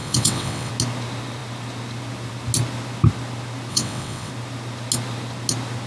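Scattered sharp clicks of a computer mouse button, about seven in all with one quick double click near the start, over a faint steady hum. There is one soft low thump partway through.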